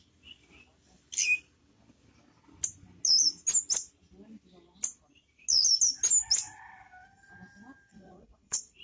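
Orange-headed thrush singing in short bursts of sharp, high-pitched notes, grouped in three quick clusters with single notes between.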